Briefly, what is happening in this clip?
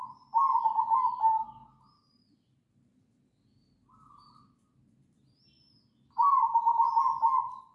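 Zebra dove (perkutut) cooing in rolling phrases of quick staccato notes.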